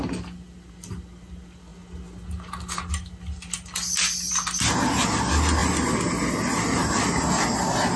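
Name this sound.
torch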